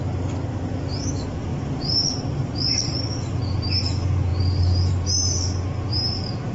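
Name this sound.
swift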